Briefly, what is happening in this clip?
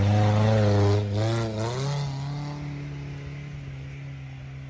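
Off-road 4x4's engine revving up and down under load.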